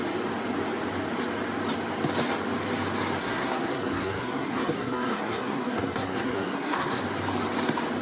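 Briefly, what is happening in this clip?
Small paintbrush scratching in short, faint, irregular strokes over the surface of a white face mask, with light rubbing from the hand holding it, over a steady low hum.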